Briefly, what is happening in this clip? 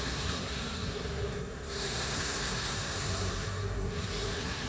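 A person breathing slowly and audibly in a yoga breathing exercise.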